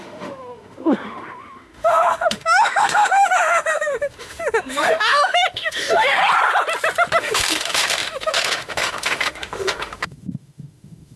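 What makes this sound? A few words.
voices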